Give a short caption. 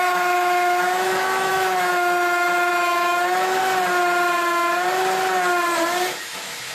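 Cordless drill boring into ceramic wall tile.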